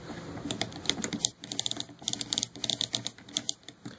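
Light, irregular clicking of a plastic action figure's upper-arm joint being twisted by hand, the clicks coming thicker in the second half.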